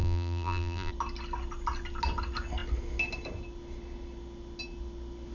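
A fan paintbrush being rinsed of acrylic paint in a cup of water: swishing and dripping, with a run of small clinks as it knocks against the cup, thinning out after about three seconds.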